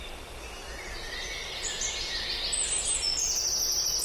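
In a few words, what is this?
bird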